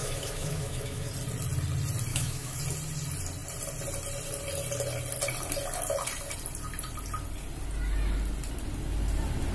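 Thin, watery liquid poured from a steel pan into a clay pot of curry, splashing and running steadily into the gravy.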